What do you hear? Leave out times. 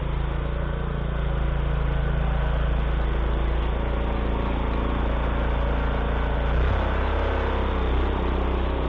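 Walk-behind tractor's single-cylinder Lifan petrol engine running steadily under load while goose-foot tiller rotors churn wet soil.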